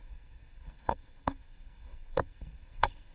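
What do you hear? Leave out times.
About six short, sharp clicks at uneven intervals, the last two the loudest.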